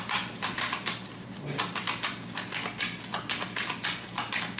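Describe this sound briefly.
A deck of Rainha das Serpentes oracle cards being shuffled by hand: a long run of quick, dense papery card clicks.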